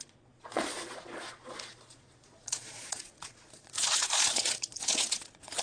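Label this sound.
plastic wrapper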